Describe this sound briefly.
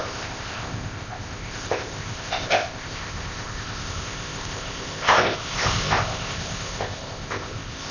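Hot oil sizzling steadily in a wok as chicken fries, with sharp clicks of metal utensils now and then.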